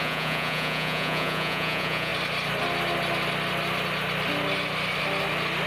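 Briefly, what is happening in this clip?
Sawmill's small engine running steadily at an even speed, not cutting.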